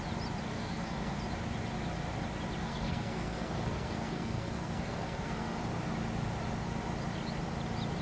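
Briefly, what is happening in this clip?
Open-air countryside ambience.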